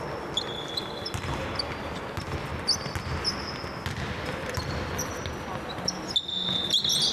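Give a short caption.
Basketballs bouncing repeatedly on a hardwood court, many sharp thuds, mixed with short high-pitched squeaks of sneakers on the floor. Players' voices call out now and then.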